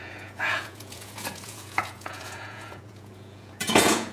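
Baked puff pastry crackling and crunching as a kitchen knife cuts through it on a ceramic plate, with a few faint clicks from the blade, and a louder sharp noise about four seconds in.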